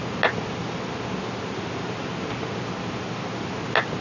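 Two sharp single clicks of a computer mouse button, about three and a half seconds apart, as the eraser tool removes table border lines; otherwise near silence.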